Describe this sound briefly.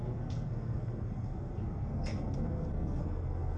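A large steel powder-coating oven door being swung open on its caster wheel, with several metallic clanks and knocks.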